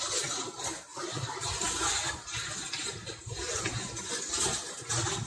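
Charcoal stick scratching across drawing paper in many short, repeated strokes.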